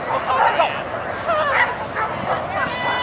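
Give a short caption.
Small dogs yipping and barking in quick, high-pitched calls, mixed with people's voices.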